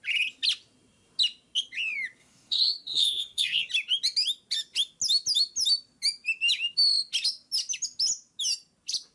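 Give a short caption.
Male Oriental magpie-robin singing: a long, varied run of quick high whistled notes and sweeping phrases, delivered in bursts with short pauses between them.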